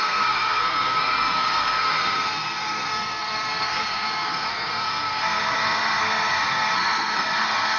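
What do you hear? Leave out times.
Electric heat gun running steadily, its fan motor blowing hot air.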